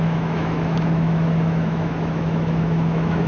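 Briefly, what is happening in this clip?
Large Japanese temple bell (bonshō), struck with a swinging wooden log, ringing on after a strike: one steady low hum that lingers with no new strike.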